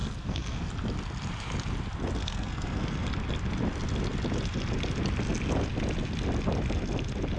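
Wind buffeting the microphone: a loud, uneven low rumble that runs on without a break.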